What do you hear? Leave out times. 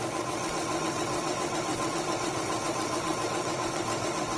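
Singer Stylist 7258 computerized sewing machine running steadily at speed, stitching an automatic buttonhole: a constant motor hum with the needle's fast, even stitch rhythm.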